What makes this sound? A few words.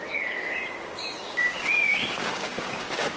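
bird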